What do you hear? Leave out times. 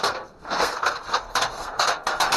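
The thin sheet-metal chimney pipe of a Seek Outside tent stove being rolled up and handled. It makes a long stream of crinkling, crackling and popping clicks.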